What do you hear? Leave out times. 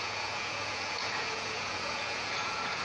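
Electric pipe bending machine running steadily as it draws a metal pipe round its bending die.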